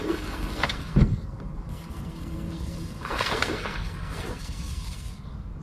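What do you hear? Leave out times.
Scattered small clicks, knocks and metallic jangles of fishing gear being handled on an aluminium jon boat, over a steady low rumble.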